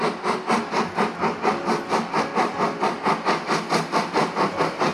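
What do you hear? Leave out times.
Steam locomotive working hard, its exhaust beats coming evenly and quickening slightly as it gets under way.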